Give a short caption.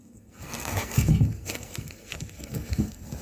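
Hands handling a Campus knit-mesh running shoe.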